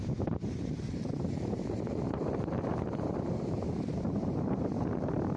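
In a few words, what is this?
wind and waves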